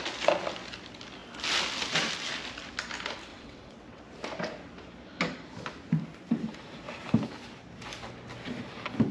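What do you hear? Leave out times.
Plastic bag crinkling as a subwoofer is pulled out of its wrapping.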